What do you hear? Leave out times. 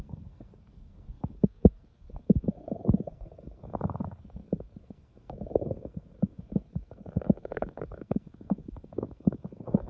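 An empty stomach growling from hunger: a string of irregular gurgling rumbles and short pops, coming and going with brief pauses.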